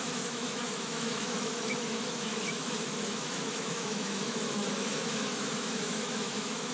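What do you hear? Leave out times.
Steady hum of many honey bees buzzing as they fly in and out of the entrance of a busy, active hive.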